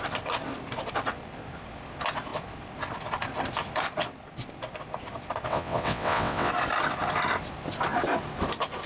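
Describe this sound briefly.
Irregular clicking, scraping and rattling of a metal spring battery contact being forced into its slot in a plastic battery compartment. The spring's base is too big for the slot, so it has to be worked in bit by bit.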